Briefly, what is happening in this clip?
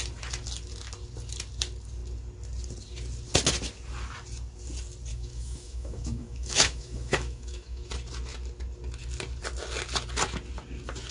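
Paper crackling and crinkling as it is pressed onto wet spray paint and peeled off: scattered sharp crackles.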